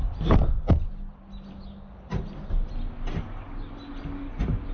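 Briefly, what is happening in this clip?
Camera handling and climbing on a steel gravity wagon: scattered knocks and clunks.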